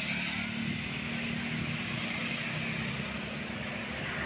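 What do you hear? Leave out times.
Twin-engine turboprop airplane on landing approach, passing low overhead.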